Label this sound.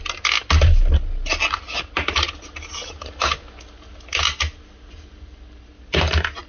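drill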